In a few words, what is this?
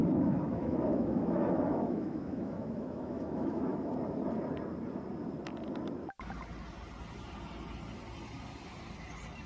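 jet engine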